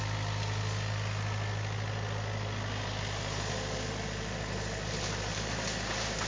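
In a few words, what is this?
excavator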